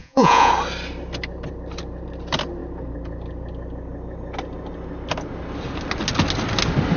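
Steady low hum of a Volvo car's engine running, heard from inside the cabin. A brief loud sound with a falling pitch comes just after the start, and light clicks come through now and then.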